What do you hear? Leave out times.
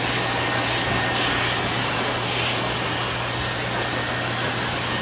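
Handheld hair dryer running steadily, blowing air through wet hair: an even rush of air over a low motor hum.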